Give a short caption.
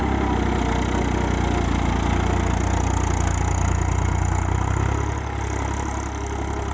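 Massey Ferguson tractor's diesel engine running as it drives over heaps of paddy straw to thresh the rice.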